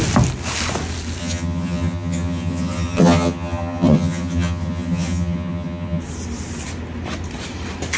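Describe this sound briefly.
Cardboard and plastic bubble wrap rustling as wrapped metal brake parts (disc, caliper, master cylinder) are taken out of a box and set down on a wooden workbench, with several sharp knocks and clinks.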